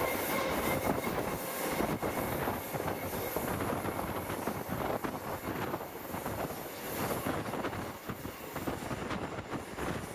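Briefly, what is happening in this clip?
Passenger train running along the track, heard at an open carriage window: a steady rush of wheel-on-rail noise with a faint whine held through it.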